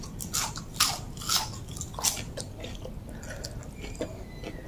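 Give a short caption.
Close-up eating sounds: rice noodles being slurped and chewed.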